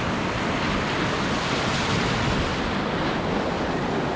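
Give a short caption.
Rushing whitewater of river rapids heard from a kayak, a steady loud roar with wind buffeting the microphone and occasional low thumps.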